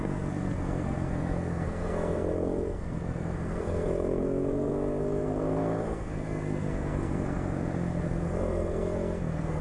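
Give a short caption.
Motorcycle engine under way, accelerating in repeated surges.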